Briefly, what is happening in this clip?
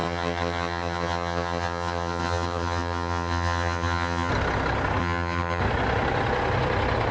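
Diesel engine of a 1993 Mack RD688S dump truck idling steadily.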